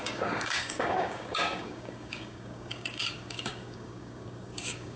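Plastic LEGO Duplo bricks clicking and clattering as they are handled and pulled apart, a scattered, irregular series of short sharp clicks.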